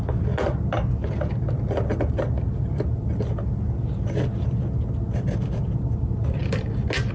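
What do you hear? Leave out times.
Small metal craft pieces (an old key, a metal frame, a coil spring) being set down and shifted on a wood panel board: scattered light clicks and taps.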